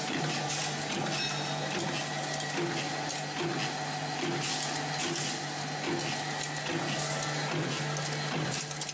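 Automotive fastener production machine running with a steady low hum and a regular knock a little more often than once a second, as each stroke forms a part. Small metal parts clatter down the chute into a metal basket between the strokes.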